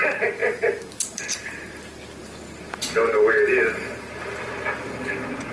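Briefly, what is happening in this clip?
Indistinct voice talking in short stretches.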